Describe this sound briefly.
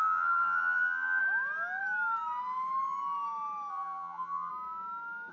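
Emergency vehicle siren in a slow wail.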